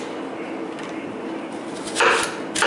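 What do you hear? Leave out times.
Kitchen knife cutting an apple on a bamboo cutting board: crisp cuts through the fruit and knocks of the blade on the wood.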